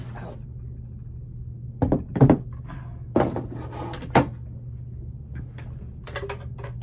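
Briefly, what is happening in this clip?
Knocks and clunks of a white plastic bucket and plastic pots being handled and set down.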